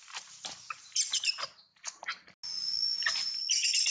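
Baby macaque crying in distress: a string of shrill, short squeals, then a loud rapid run of squeals near the end as the mother grabs and hugs him. A steady high whine also starts about two and a half seconds in.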